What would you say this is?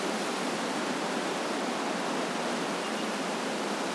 Soundscapes > Nature
Wind gusts building and declining in a grove of Eucalyptus trees on the lee side of a hill. Mic pointed up at the canopy and shielded from the wind by a tree and my body.